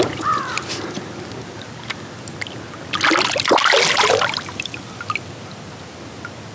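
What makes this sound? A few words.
fish splash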